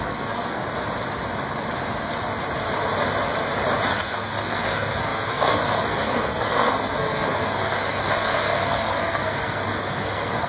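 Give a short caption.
High-reach demolition excavator running steadily while it breaks up a brick building.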